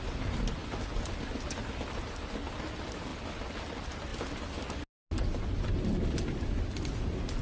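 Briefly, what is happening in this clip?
Steady rain pattering.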